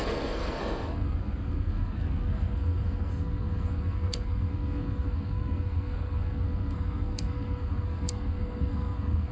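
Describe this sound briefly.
Steady low rumble of a sleeper carriage running on the rails, heard from inside the compartment, with a faint steady hum.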